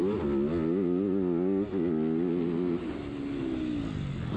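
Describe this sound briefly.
Motocross bike engine heard from on board while racing, revving hard with its pitch climbing and dropping back again and again as the rider shifts gears and rolls on and off the throttle.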